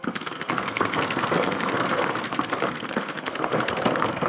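Several paintball markers firing rapid strings of shots at once, a dense fast crackle of pops that starts a moment in and keeps up without a break.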